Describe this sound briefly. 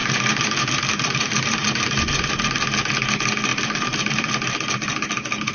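Wilesco M60 model hacksaw, belt-driven by a Stirling engine, clattering rapidly as its blade reciprocates across a pencil.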